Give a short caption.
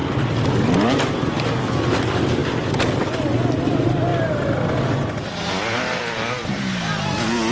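Dirt bike engines revving and blipping over and over, pitch rising and falling, across several short clips.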